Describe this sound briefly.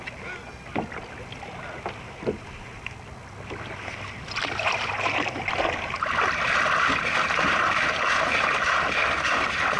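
Water sloshing and splashing against a plastic sit-on-top kayak on a choppy sea.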